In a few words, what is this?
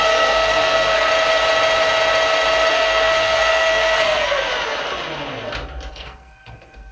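lathe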